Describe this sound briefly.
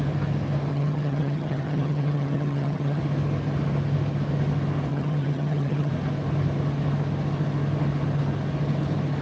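Indesit IDC8T3 8 kg condenser tumble dryer running mid-cycle: a steady motor hum with the even rumble of the turning drum and fan, unchanging throughout.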